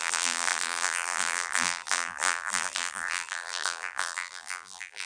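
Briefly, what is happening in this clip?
Audience applauding.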